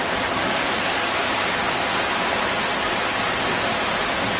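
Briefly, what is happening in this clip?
Torrential thunderstorm rain.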